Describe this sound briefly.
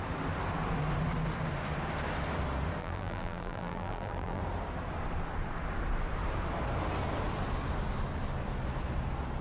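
Truck engine drone with tyre and wind noise, heard from inside the cab while cruising on a highway.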